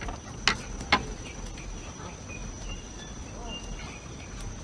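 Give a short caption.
Steady high-pitched trill of crickets.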